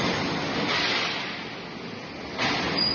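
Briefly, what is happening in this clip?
Electric overhead bridge crane travelling along its runway rails with a steel coil on its hook: a steady mechanical rumble and hiss from the travel drive and wheels.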